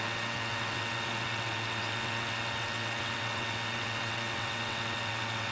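A steady hum made of several held tones, unchanging in level and pitch.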